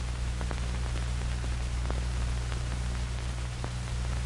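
Steady low hum and hiss of an old film soundtrack, with a few faint scattered clicks and crackles.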